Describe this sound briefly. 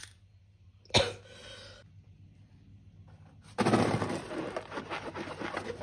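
Latex balloons handled and rubbed close to the microphone, with rubber scraping and crackling in two long stretches.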